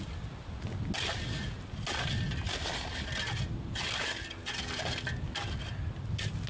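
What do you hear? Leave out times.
Steel shovel blade chopping and scraping into hard, rocky clay and gravel by hand.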